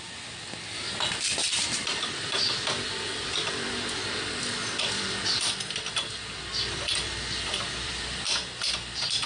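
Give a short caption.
Sharp, irregular metal clicks and clinks of a hand wrench turning on a scooter's front axle nut as a chrome axle cap cover is fitted and tightened, over a faint steady hum.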